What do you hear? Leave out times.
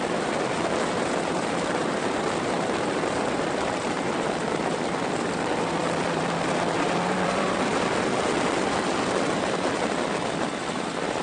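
Yamaha motorcycle engine running at road speed, its pitch climbing several times as it accelerates out of bends, under a heavy rush of wind noise.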